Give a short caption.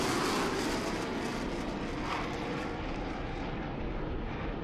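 Twin jet engines of a Blue Angels F/A-18 Hornet climbing away after take-off.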